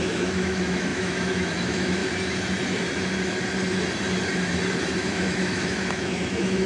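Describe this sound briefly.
Loaded coal train's cars rolling past at speed: steel wheels on the rails give a continuous rumble with rapid clickety-clack and a steady low hum, as car after car goes by.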